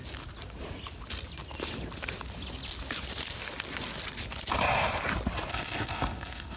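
Four-month-old calf tearing off and chewing grass and dry stalk leaves close up: irregular crackling and rustling of the leaves, with one louder tear a little under two-thirds of the way through.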